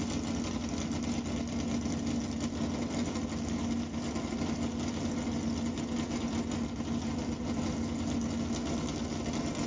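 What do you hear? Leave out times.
Drag car's engine idling steadily on a chassis dyno, with no revving, while the car is strapped down before a dyno run.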